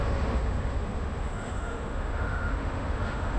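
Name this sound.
truck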